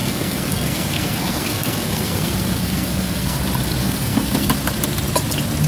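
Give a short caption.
Rice frying in a large steel wok.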